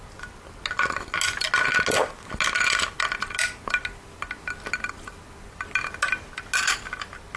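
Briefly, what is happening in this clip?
Light clinking and tapping of tableware, hard objects knocked together in irregular clusters with a brief ringing note after each click.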